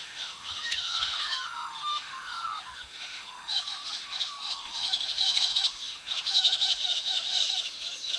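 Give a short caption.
A chorus of birds calling over a steady, dense high chatter.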